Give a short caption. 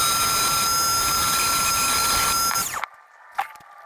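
Small rotary tool fitted with a tiny engraving burr, running at a steady high whine while engraving a brass end cap.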